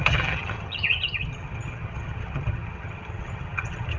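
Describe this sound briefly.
A songbird singing two quick runs of clear whistled notes, each falling in pitch.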